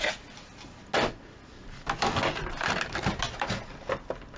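Hard plastic parts, such as a figure's clear flight stand and packaging tray, being handled: one sharp click about a second in, then a run of small clicks and taps.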